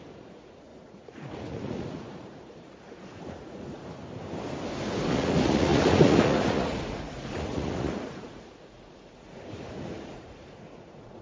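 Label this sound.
ocean waves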